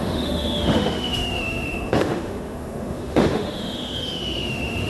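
Fireworks going off: two long whistles, each sliding down in pitch over nearly two seconds, and three sharp bangs about a second in, two seconds in and three and a half seconds in, over a steady low rumble.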